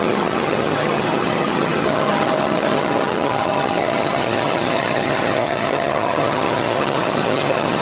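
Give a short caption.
Steam-hauled passenger train on the move: a loud, steady rumble of the train running on the rails.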